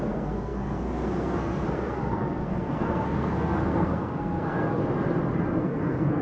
airplane flyes over Ealing, London, UK - airplane flyes over